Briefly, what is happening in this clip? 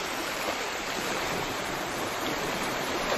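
Steady heavy rain.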